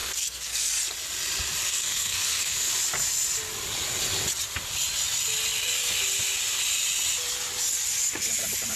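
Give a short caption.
Water spraying from a garden hose nozzle onto an iced-up freezer evaporator coil to melt the ice: a steady hiss, broken a few times by short pauses.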